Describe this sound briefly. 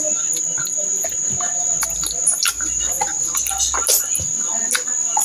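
Eating sounds: scattered sharp clicks and scrapes of a knife against a plate as meat is cut and bitten, with faint chicken clucks and a steady high-pitched whine behind.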